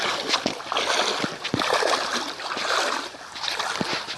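A rushing noise that swells and fades, crossed by sharp knocks and rubbing from a phone microphone being handled against clothing.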